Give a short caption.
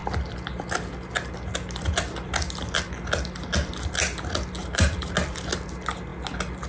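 German shorthaired pointer gnawing and chewing a beef soup bone, with irregular wet crunches and sharp clicks of teeth on bone, a few of them louder.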